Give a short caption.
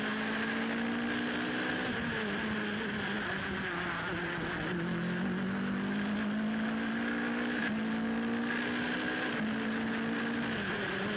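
Ligier JS49 sports prototype's engine at racing load, heard from inside the cockpit: the revs climb and fall again and again as it works through the gears and slows for bends, over a steady rush of wind and road noise.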